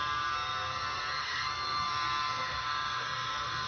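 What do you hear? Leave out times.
A miniature battery-powered toy leaf blower (the World's Smallest Leaf Blower) running steadily, its tiny motor and fan giving a constant high-pitched buzz with slight swells in loudness.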